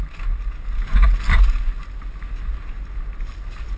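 Mountain bike rolling fast down a rough dirt trail: a steady low rumble of wind on the helmet camera's microphone, with two sharp knocks from the bike jolting over bumps about one and a half seconds in.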